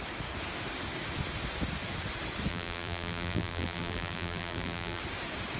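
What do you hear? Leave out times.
Water pouring over the top of a sluice gate into a concrete channel, a steady rushing splash.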